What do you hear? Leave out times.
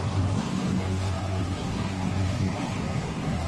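River cruise boat's engine running steadily under way, a low even hum, with water rushing and splashing along the hull.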